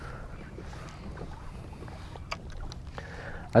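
Low wind and water noise around a fishing kayak, with a few faint clicks about halfway through.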